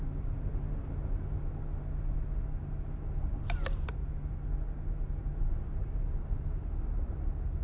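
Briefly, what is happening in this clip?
Steady low rumble of road and engine noise inside a moving car's cabin on the highway.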